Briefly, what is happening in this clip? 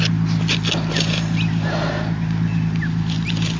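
Metal detector pinpointer sounding its buzzing alert tone as it picks up a target in a muddy dig hole, first steady.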